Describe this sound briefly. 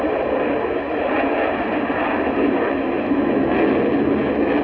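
Loud, steady jet noise from a Sukhoi Su-30 fighter's twin turbofan engines in flight.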